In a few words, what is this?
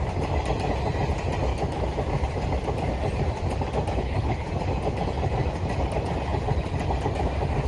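train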